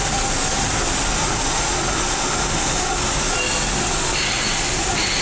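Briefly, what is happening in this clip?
Graco Ultra Max II electric airless paint sprayer running and spraying, a steady hiss.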